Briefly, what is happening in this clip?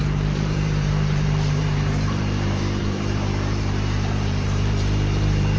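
A steady low mechanical hum made of several unchanging tones, with a few faint ticks.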